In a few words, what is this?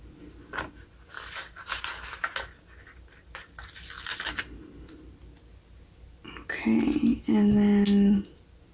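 paper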